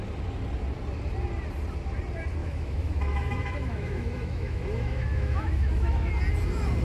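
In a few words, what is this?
bus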